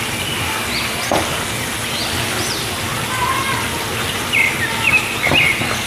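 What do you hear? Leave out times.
Metal kitchen tongs clicking now and then as fried chicken pieces are lifted out of a pan of oil, over a low steady background with scattered short high chirps.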